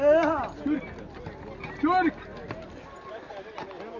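A pair of draught horses stamping their hooves on dry dirt as they strain to drag a heavy log, with a few short shouts from men urging them on.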